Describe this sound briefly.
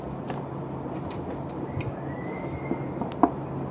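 Emery paper rubbed back and forth over a relay's dirty switch contact to clean it: a run of quick, even scratching strokes, over a steady low hum.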